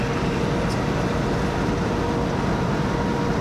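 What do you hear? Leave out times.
Steady engine and road noise of a semi-truck cruising at highway speed, heard inside the cab: an even low rumble with a faint steady hum running through it.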